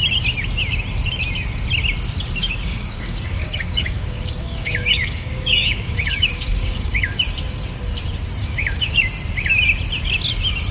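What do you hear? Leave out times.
Nature ambience: insects chirping in a steady, rapid pulse, with birds calling in many short, quick-sliding chirps over a constant low rumble.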